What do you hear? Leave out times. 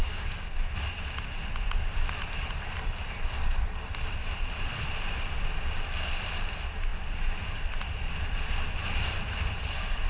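Wind buffeting a mountain bike's action-camera microphone as the bike rolls fast down a dirt singletrack, a steady low rumble.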